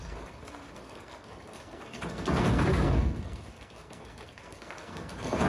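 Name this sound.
thunder effect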